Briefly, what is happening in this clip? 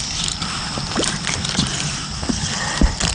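Outdoor handling noise from an angler holding a fishing rod and reel.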